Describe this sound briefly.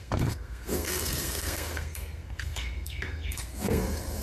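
Rice being scooped by hand out of a plastic-lined sack and poured onto a flat tray, with crinkling of the plastic bag, in several separate rustling, pouring bursts.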